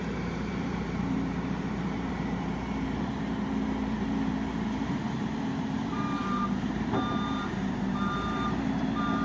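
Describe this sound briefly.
Volvo crawler excavator's diesel engine running steadily while it works.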